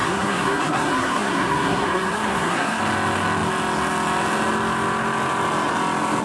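Red mid-1990s Ford Ranger pickup doing a burnout: its engine is held at high, steady revs while the rear tyres spin in the smoke. The sound breaks off about six seconds in.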